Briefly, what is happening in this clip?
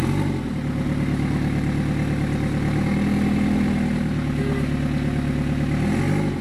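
Rock-crawling buggy's engine running at low revs, rising and falling in several short throttle blips as it crawls over rocks.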